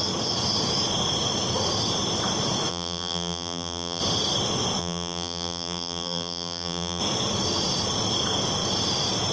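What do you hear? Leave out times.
Night insects chirping: several steady, high-pitched trills at once.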